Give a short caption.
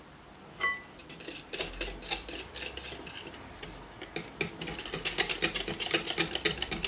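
Wire hand whisk clinking against a glass mixing bowl as melted margarine is beaten into waffle batter.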